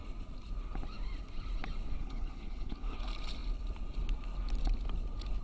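Water slapping against a kayak hull under a steady wind rumble on the microphone, with a few sharp clicks and knocks as gear and a fish are handled on the boat.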